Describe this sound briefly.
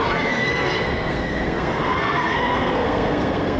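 Loud, steady rumble of a Bolliger & Mabillard inverted roller coaster train running its circuit on nylon wheels, with some voices rising and falling over it.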